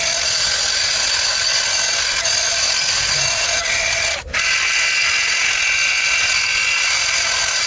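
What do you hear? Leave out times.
Angle grinder running steadily with a high whine as it grinds the rough, chainsaw-marked bottom of a pin oak block smooth and flat.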